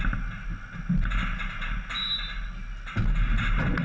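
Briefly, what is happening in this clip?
Wind rumbling on an action camera's microphone.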